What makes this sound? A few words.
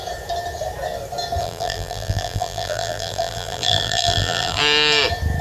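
cow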